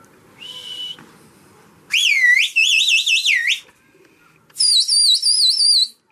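Loud whistling: a short held note, then a whistle that swoops down and up and warbles about four times a second, then a higher warbling whistle after a brief pause.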